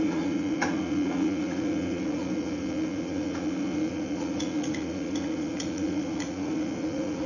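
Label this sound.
washing machine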